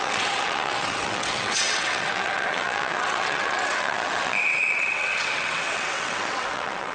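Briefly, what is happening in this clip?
Ice hockey play in an arena: skates, sticks and puck knocking over steady background noise.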